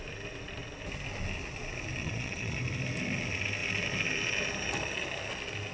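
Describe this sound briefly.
Hornby 00 gauge GWR 14xx 0-4-2 tank locomotive's electric motor whirring steadily as the model runs along the track, with a few light clicks.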